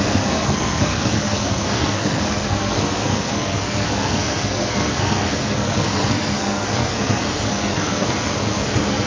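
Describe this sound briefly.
Bizzozero Mica TC 1600 corrugated-board slitter-scorer and vacuum belt feeder running: a loud, steady rushing noise over a low hum.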